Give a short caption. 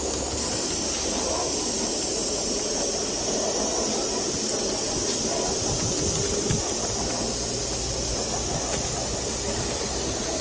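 Gauge 1 live-steam model of a JNR C57 locomotive (1978 Aster, alcohol fired) running on track with a steady hiss of steam.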